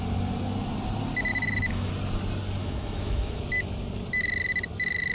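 Handheld metal-detecting pinpointer beeping at one steady high pitch: short separate beeps that grow longer and run into an almost continuous tone near the end as it homes in on a buried coin.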